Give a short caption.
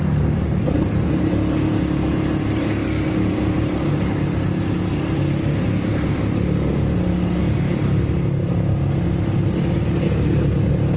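ATV (quad bike) engines running at a slow, steady riding pace over a rough trail.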